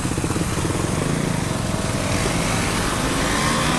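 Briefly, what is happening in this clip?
A group of KTM Duke single-cylinder motorcycles riding together, engines running hard as they pull away and accelerate.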